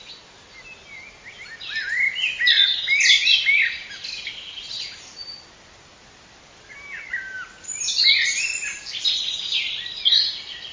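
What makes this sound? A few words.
bird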